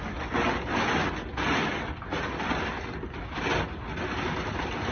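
Heavy 5-mil plastic tarp rustling and crinkling in irregular swishes as it is pulled and spread over pool equipment, with one sharp crack, the loudest sound, a bit past two-thirds of the way through.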